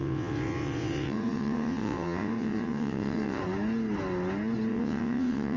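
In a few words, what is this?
snowmobile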